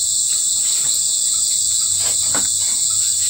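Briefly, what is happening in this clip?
Steady, high-pitched chorus of insects trilling, with a few faint scattered taps.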